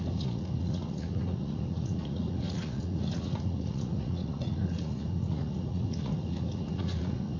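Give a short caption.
Eating by hand: fingers squishing and mixing rice with pumpkin curry on a steel plate, with chewing and many small wet mouth clicks, over a steady low hum.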